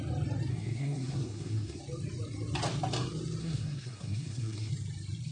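Chapli kababs deep-frying in a wide pan of hot oil: a steady, loud sizzling and bubbling. Two sharp clicks come about three seconds in.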